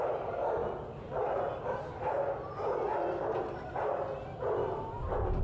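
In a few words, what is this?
dog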